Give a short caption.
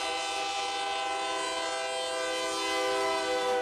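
Locomotive's multi-chime air horn blowing the grade-crossing signal, long, long, short, long, as the train approaches.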